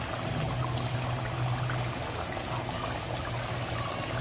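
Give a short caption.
Thick chicken curry bubbling in a metal pot, a steady wet bubbling over a low hum.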